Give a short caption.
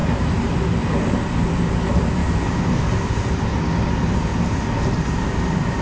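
Meitetsu electric train running at speed, heard from inside the front car: a steady rumble of wheels and running gear with a faint steady motor hum.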